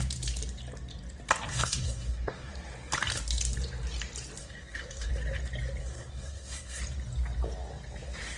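A face being rinsed at a bathroom sink: handfuls of water splashed onto the face and falling back into the basin in irregular splashes, over running tap water.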